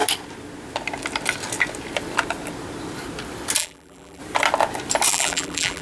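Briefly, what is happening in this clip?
Lee Loadmaster progressive reloading press being cycled.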